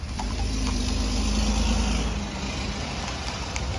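A motor vehicle driving past, its engine and tyre noise swelling to the loudest about halfway through and then easing off.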